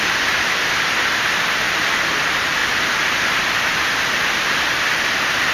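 A steady, loud hiss that stays even throughout, with no distinct reel, splash or other event standing out.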